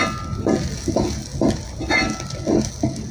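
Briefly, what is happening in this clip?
A metal spoon scraping and clinking against stainless steel cookware as sautéed onions are spooned out, over a faint sizzle.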